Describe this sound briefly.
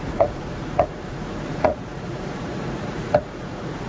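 Nine sharp knocks at uneven intervals as the top of an upright wooden post is struck, driving it into the ground, each blow briefly ringing.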